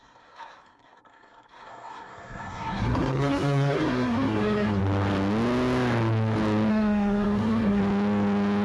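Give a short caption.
Electric motor and propeller of a Multiplex FunCub RC plane, heard from its wing: a quiet steady hum.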